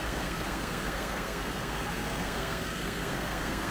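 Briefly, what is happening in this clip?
Rain falling on a sheet-metal roof overhead: a steady hiss that does not let up.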